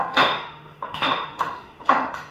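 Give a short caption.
A spoon scraping and clinking against a bowl as butter and chopped parsley are mixed, in a run of uneven strokes.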